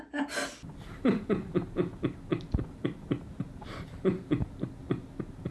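A man laughing in a long run of short chuckles, about three or four a second, each falling in pitch.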